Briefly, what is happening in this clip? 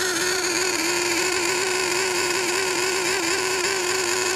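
OS Max R21 3.5 cc nitro engine in an RC car running steadily and loudly during break-in on its very rich factory carburettor setting.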